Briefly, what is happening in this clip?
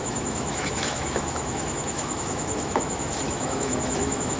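Steady high-pitched pulsing insect trill over background hiss.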